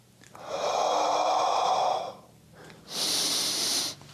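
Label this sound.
breathing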